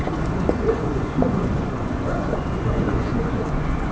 Soundscapes > Urban
An early morning recording in Lichfield city centre using my new Roland CS-10EM's Binaural Mics.
ambience, city-centre, field-recording, lichfield, morning, public, quiet